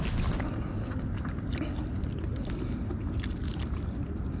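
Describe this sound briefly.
Eating whole fried white perch by hand: chewing, with scattered small crackles as fingers pick at the crisp fried fish and the foil tray, over a steady low rumble.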